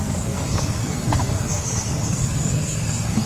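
Insects calling outdoors: short high-pitched chirps repeating in groups of three or four, over a steady low rumble.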